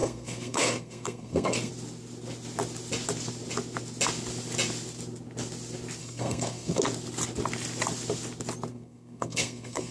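Fluffy slime being poked and squished by fingers, giving irregular small clicks and crackling pops.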